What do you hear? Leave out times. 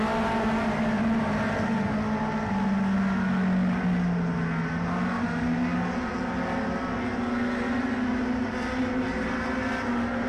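Engines of several dirt-track race cars running at speed around the oval: a steady drone whose pitch rises and falls as the cars lap.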